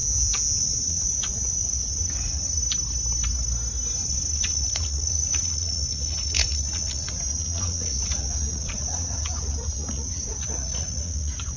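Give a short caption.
Insects chirring in a steady, high, even buzz throughout.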